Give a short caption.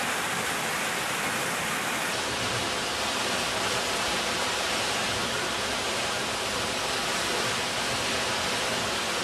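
Steady loud rush of churning water from an artificial wave pool's breaking waves.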